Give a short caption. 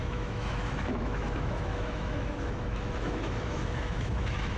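Ice hockey rink ambience during play: a steady noisy arena din of skates, sticks and spectators, with faint scattered clicks.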